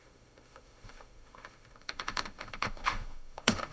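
A quick run of light clicks and taps from trading cards and cardboard card boxes being handled on a table, growing denser and louder toward the end.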